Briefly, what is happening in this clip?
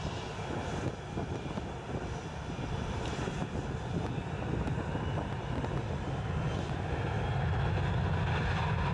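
The twin rear-mounted Pratt & Whitney JT8D turbofans of an American Airlines MD-80 run up to takeoff thrust for the takeoff roll.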